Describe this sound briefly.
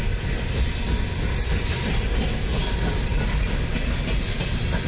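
Freight train cars rolling past close by: a steady, loud rumble of steel wheels on rail, with a few brief thin wheel squeals now and then.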